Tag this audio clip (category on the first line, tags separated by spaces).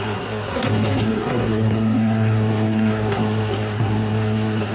Sound effects > Objects / House appliances
sound appliance vegetables mixing food tomato stick sauce whirring splashing blending gurgling buzzing cooking blender preparation